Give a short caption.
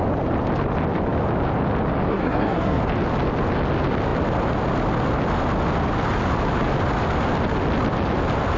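Steady, loud wind rush buffeting the microphone of a cyclist's chest-mounted camera while riding downhill at speed on a road bike.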